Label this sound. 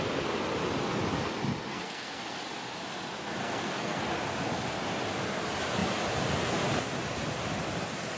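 waterfall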